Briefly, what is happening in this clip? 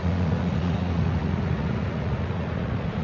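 Motor vehicle engine running close by amid traffic noise, its low drone shifting in pitch.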